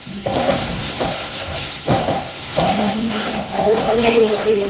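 Vegetables sizzling in a hot wok on a gas stove while being stirred, the spatula scraping the pan in repeated strokes. The sizzling starts about half a second in.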